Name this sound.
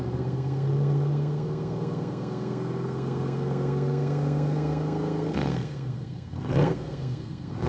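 truck engine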